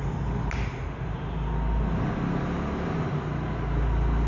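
Low rumble of road traffic that swells and fades, with one sharp click about three quarters of a second in.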